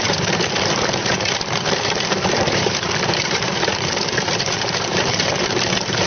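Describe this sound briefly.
Steady road noise of a child's bicycle rolling over rough asphalt, picked up right on the bike: tyre rumble with a dense, constant rattle.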